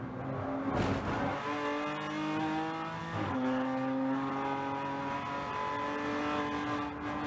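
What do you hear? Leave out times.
BMW M4 GT4 race car's twin-turbocharged straight-six engine at full speed, heard from inside the cockpit. The engine note climbs steadily through the revs and drops at each gear change, several times.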